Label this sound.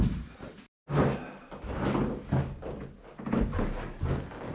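thuds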